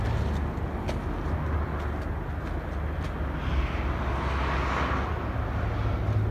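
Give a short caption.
Steady outdoor ambience.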